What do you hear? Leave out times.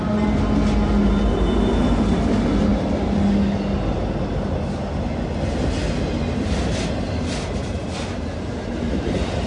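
Diesel freight locomotive's air horn sounding five blasts of several tones together, long ones mixed with short ones, as the train approaches.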